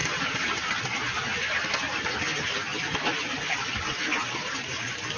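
Rainwater running across a stony road, a steady rushing hiss full of small crackling splashes.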